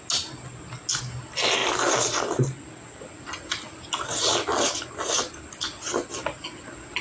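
A person slurping and chewing instant noodles in soup, with two longer slurps and wet mouth sounds between them. A few sharp clicks, the loudest about half a second in.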